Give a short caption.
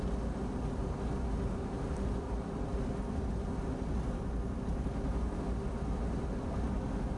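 Opel Blazer cruising at about 100 km/h, heard from inside the cabin: steady engine hum mixed with tyre and wind noise.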